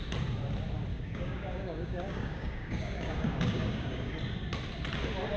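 Badminton rackets striking shuttlecocks: sharp, irregular hits from several courts in a large gymnasium, over a steady background of players' voices.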